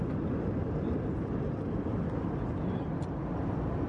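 Steady airliner cabin noise in flight: an even rush of air and engine noise heard from inside the cabin.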